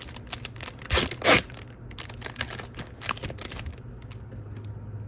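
A Topps Chrome Platinum Anniversary baseball card pack wrapper being torn open and crinkled, with two louder rips about one and a half seconds in. The crackling dies down after about four seconds, leaving a few faint ticks.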